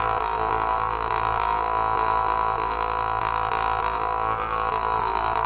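Berezenko "Om" jaw harp played as a continuous drone, its overtones swelling and gliding up and down several times as the player's mouth changes shape.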